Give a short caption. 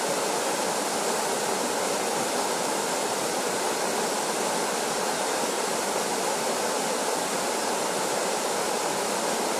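Small waterfall pouring down a rock chute into a pool: a steady, even rush of falling water that does not change.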